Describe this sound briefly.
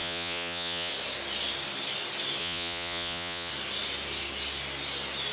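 Hands stirring a heap of dry bird-seed mix, a continuous rustle of grain, with birds chirping throughout.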